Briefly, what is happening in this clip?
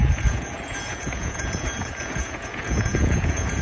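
Mountain bike rolling down a dirt singletrack: knobby tyres on packed dirt and irregular knocks and rattles as the bike goes over bumps, over a low rumble.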